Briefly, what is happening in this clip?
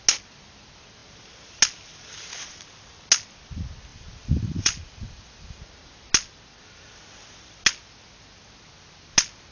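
Electric fence pulses arcing through a rat caught on the wire.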